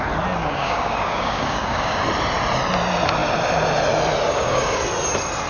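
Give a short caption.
Electric ducted-fan RC jet (64 mm fan) making a fast low pass.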